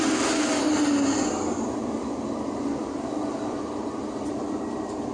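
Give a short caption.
Vehicle running along a road, heard from inside the cab: steady engine and road noise carrying a loud, steady whine.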